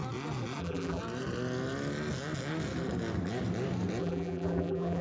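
Long-tail racing boat engine running hard. Its pitch drops and wavers for several seconds, then climbs back to a steady high note near the end.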